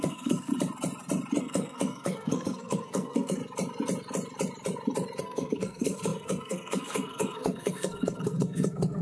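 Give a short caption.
Small single-cylinder motorized-bicycle engine with a standard bore idling with a steady, even pulse.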